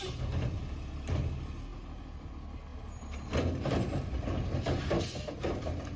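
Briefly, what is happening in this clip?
Mack LE garbage truck with a McNeilus Atlantic front-loader body and Curotto-Can arm tipping residential carts. Its diesel engine runs and revs up for the hydraulics, with repeated bangs as the carts are dumped and knocked against the hopper and short air-brake hisses.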